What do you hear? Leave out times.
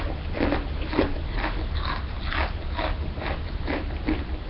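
A person chewing a Doritos tortilla chip with the mouth close to the microphone.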